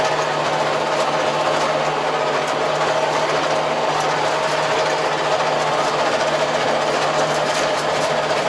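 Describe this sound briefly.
MZ775 tractor engine running steadily under load while a rotary tiller works the soil, heard from the cab.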